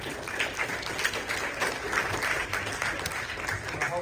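Congregation applauding, many hands clapping together.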